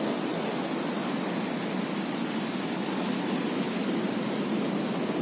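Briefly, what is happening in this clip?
Ocean surf breaking on a sandy beach.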